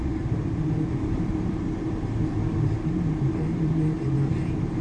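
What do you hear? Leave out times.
Car engine and road rumble heard from inside the cabin while creeping along in slow city traffic, a steady low drone with a constant hum.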